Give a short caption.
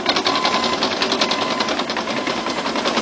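Caterpillar D6N LGP crawler dozer at work.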